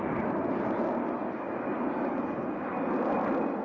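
Boeing 747's four turbofan engines running in a low, banking flypast: a steady, loud rush of jet noise with a thin high whine.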